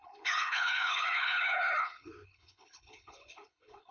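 A rooster crows once, loud, for about a second and a half, starting about half a second in. Soft, short clucks from hens come before and after the crow.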